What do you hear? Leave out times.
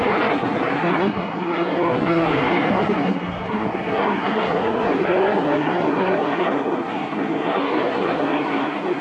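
Sikorsky S-64 Air-Crane twin-turbine helicopter flying by: steady rotor and engine noise.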